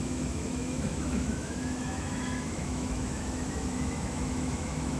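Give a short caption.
Siemens S200 light rail vehicle heard from inside the passenger cabin while running: a steady rumble from the wheels and running gear with a steady high whine.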